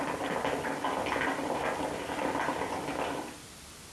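Water bubbling in the glass base of an Elmas Nargile 632 Turkish hookah during one long draw on the hose, a steady gurgle that stops shortly before the end.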